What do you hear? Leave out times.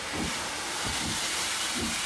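Hunslet Austerity 0-6-0 saddle tank No. 3193 pulling away with a passenger train.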